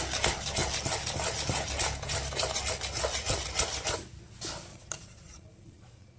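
Metal spoon stirring thick idli batter in a steel vessel, with quick scraping and clicking against the sides as the salt is mixed in. The stirring stops about four seconds in, followed by a single light clink.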